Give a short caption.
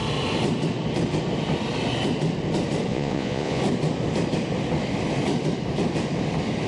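JR West 225 series 100-subseries electric train departing and running past close by, its wheels clicking over the rail joints car after car over a steady rumble of running noise.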